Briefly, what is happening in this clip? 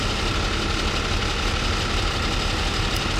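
Steady low rumble of an idling vehicle engine with a hiss and a thin steady whine over it.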